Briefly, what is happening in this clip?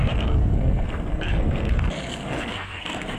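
Skateboard wheels rolling over rough asphalt.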